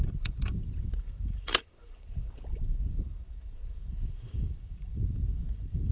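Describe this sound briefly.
Wading through shallow sea water: a steady low sloshing of legs pushing through the water in uneven surges.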